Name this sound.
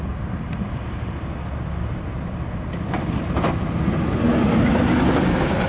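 passing vehicles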